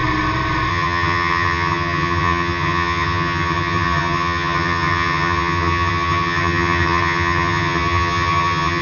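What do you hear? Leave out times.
Farm machinery engines running steadily, a tractor pulling a grain cart beside a combine, with a constant hum and high whining tones while the combine's auger unloads shelled corn on the go.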